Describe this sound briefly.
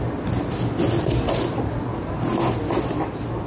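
Kitchen knife chopping red onion on a cutting board.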